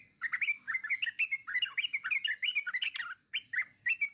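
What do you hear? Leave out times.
Yellow-vented bulbul (trucukan) singing.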